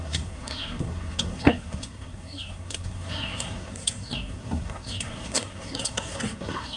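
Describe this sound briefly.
Close-up eating sounds: open-mouthed chewing and lip-smacking of rice and buffalo meat curry eaten by hand, with fingers scraping and tapping on metal plates.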